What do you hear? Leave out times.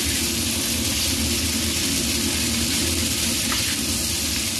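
Scallops and snow peas sizzling in a hot wok as they are stir-fried with a spatula, over a steady low hum.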